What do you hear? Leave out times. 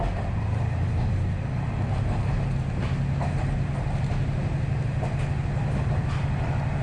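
KiHa 40-series diesel railcar heard from inside the car, running at speed: a steady rumble of wheels on rail with scattered clicks over the rail joints.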